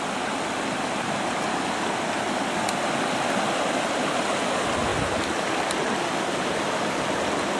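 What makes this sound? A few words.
stream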